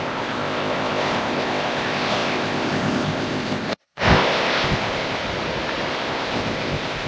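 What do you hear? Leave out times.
Ocean surf washing over a rocky shore, a steady rushing noise that swells and eases, mixed with wind buffeting the microphone.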